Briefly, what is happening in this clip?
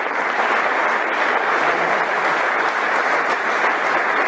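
Sustained applause from an audience, many hands clapping steadily at an even level.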